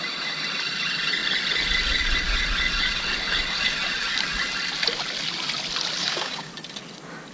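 Spinning reel cranked steadily while a small smallmouth bass is reeled to the boat, a high whirring whine that stops about six seconds in, with light splashing from the fish at the surface.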